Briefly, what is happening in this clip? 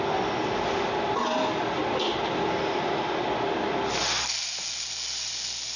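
Tiny nonpareil sugar sprinkles poured into a metal bowl.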